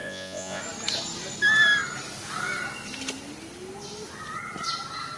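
Several short, high-pitched chirping calls, the loudest about one and a half seconds in.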